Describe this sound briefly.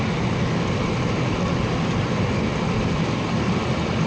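Steady rushing and hissing of water at a steaming hot-spring vent at the foot of a rock face, unchanging throughout.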